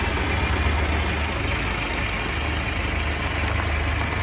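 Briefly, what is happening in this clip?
Forklift engine running steadily under load as it moves a heavy machine into a truck bed.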